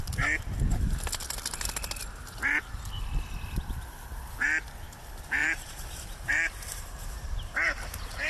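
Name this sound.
duck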